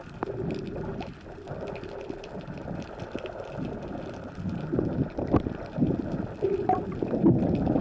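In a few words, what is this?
water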